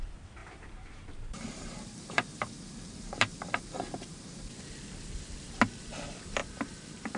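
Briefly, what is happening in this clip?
Wooden pieces knocked and set down on a wooden workbench as they are handled.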